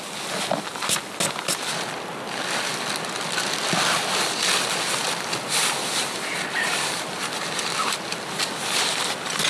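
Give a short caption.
A hiking backpack being taken off and handled on the snow: rustling of the pack and a handful of sharp clicks.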